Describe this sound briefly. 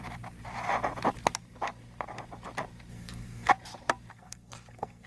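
Close-up handling noise: scattered clicks, taps and a short rustle as the camera and things near it are touched and fumbled with, over a steady low hum.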